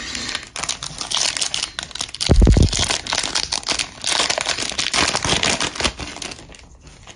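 Foil wrapper of a trading card pack being crinkled and torn open by hand, with a dull thump about two seconds in.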